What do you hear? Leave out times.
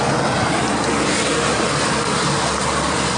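Steady hum and rushing noise aboard a river cruise boat: the boat's motor running, with wind on the microphone.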